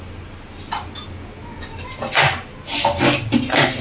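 Kitchen knife cutting an onion on a plastic cutting board: a run of short, sharp chops begins about two seconds in, after a faint click about a second in.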